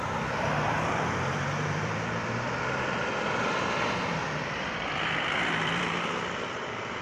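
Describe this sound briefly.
Road traffic at a roundabout: car engines passing one after another, their pitch rising and falling as they speed up and slow down, over steady tyre noise.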